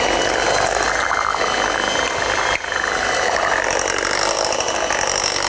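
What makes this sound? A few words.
electric mixer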